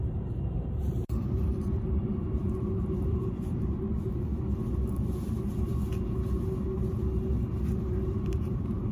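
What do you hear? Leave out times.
Cabin noise of a Seibu Laview limited express train running along the line.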